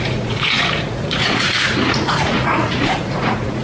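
Close-up chewing and crunching of crispy deep-fried battered seafood, a string of irregular crackly bites and mouth sounds.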